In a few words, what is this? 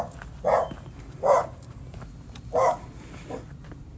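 dog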